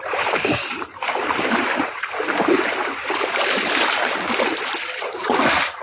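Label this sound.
floodwater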